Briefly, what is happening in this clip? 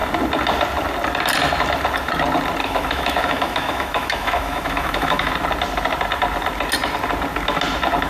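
Small electric motor of a rotating display turntable whirring steadily, with scattered light clicks and taps as the diecast van is handled and picked up.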